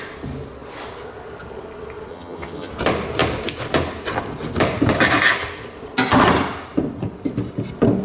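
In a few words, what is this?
knife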